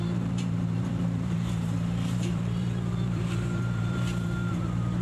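Steady engine and road drone of a moving car, heard from inside the cabin, with a few faint held tones that step in pitch over it.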